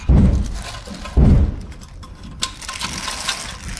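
Two dull thumps about a second apart, then light rustling and small clicks as a chrome slip-on muffler is handled and lifted out of its plastic wrap.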